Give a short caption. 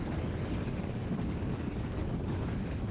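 Steady wind noise on the microphone over the road and engine noise of a moving car, an even rush with no breaks.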